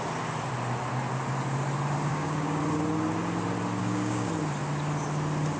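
A steady engine hum whose pitch drops a little about three-quarters of the way through, over a constant background hiss.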